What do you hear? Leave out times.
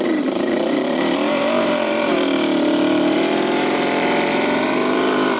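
Miniature working model of a Ferrari V8 engine comes in suddenly and runs, revved up and down several times with its pitch rising and falling.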